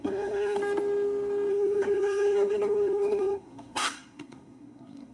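Zebra UPS LP2844 direct thermal label printer printing a 4x6 label: its feed motor gives a steady whine with faint clicks for about three and a half seconds, then stops. A short tearing sound follows about three and a half seconds in as the label is torn off at the printer's exit.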